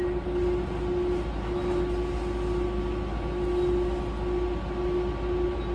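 S-Bahn electric train running: a steady low rumble with a mid-pitched hum that drops out and returns every second or so.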